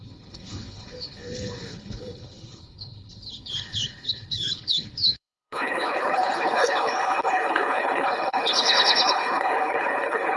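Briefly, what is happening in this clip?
Newborn hedgehogs (hoglets) giving a run of thin, high squeaks. After a sudden cut comes a louder, steady outdoor chorus of bird calls.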